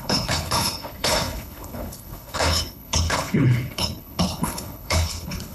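Forks and spoons clinking and scraping against ceramic bowls as people eat noodles, in irregular sharp clicks.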